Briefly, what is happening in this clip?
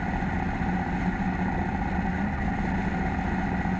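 Cruiser motorcycle engine running steadily at road speed, heard from a bike-mounted camera with wind and road noise.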